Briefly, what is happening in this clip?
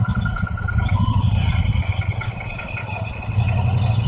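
Royal Enfield Thunderbird 350 Twinspark's single-cylinder engine running at low road speed, heard from the rider's seat.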